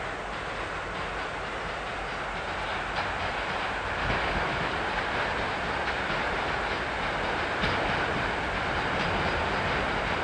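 TEM2 diesel locomotive hauling a train of wagons as it approaches: engine running and wheels clacking over the rail joints, growing steadily louder.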